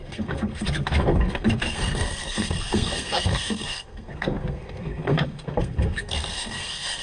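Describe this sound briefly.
Deck sounds of a small fishing boat at sea: a constant rush of wind and water, with irregular knocks and clatter of gear on the deck.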